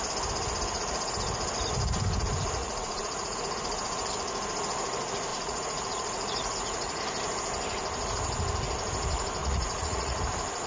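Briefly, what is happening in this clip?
Steady high-pitched chorus of insects trilling in the grass.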